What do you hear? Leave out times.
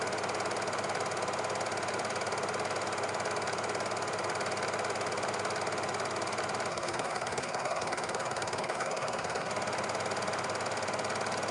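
Steady mechanical running noise, a fine, even clatter that stays exactly the same throughout, with no pulses and no change where the picture cuts.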